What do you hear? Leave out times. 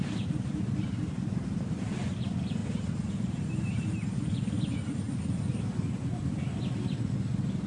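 Steady low rumble of outdoor forest background noise.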